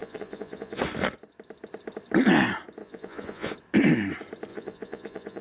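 Alpicool C20 portable fridge's control panel giving a rapid run of short, evenly spaced high beeps as its setpoint button is held to step the temperature up to 40°F. Three brief sounds falling in pitch break in, the loudest a little under halfway.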